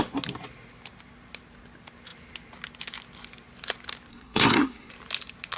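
Crinkling and rustling of a small plastic toy wrapper being handled and unwrapped, in short spurts. There is a louder burst about two-thirds of the way through as scissors cut into the wrapper.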